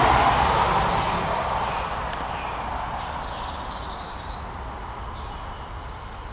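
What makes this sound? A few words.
vehicle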